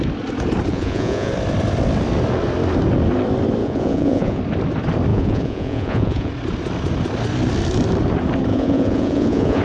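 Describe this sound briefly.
Husqvarna enduro dirt bike engine revving up and down continuously while ridden along a rough trail, with scattered knocks and clatter from the bike over the bumpy ground.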